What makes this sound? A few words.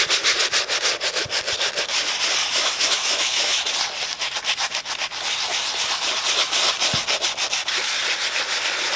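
shoe brush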